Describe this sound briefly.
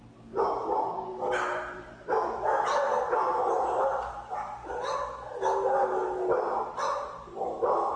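Kennel dogs barking and yipping almost without pause, many calls crowding over one another, with a few brief lulls.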